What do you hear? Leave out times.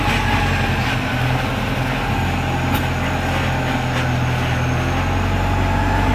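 Kubota M108S tractor's diesel engine running steadily as the tractor drives.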